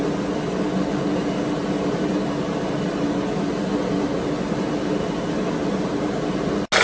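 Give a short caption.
Danisse mini ultrasonic turbo washing machine running submerged in a tub of water and clothes.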